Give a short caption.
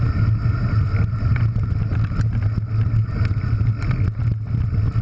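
Mountain bike rolling fast down a loose gravel and scree track.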